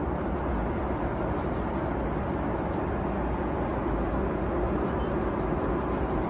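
Steady cabin noise of a Boeing 777-300ER airliner in cruise flight: a low, even rush of engine and airflow noise.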